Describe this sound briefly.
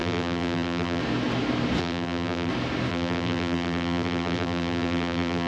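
Steady whirr of an air-conditioning fan.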